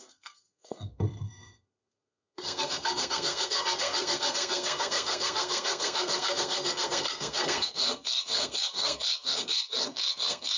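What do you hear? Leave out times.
A flat hand file scraping across the cast metal frame of a Fehlmann arbor press in quick, rhythmic back-and-forth strokes, dressing the rough casting surfaces.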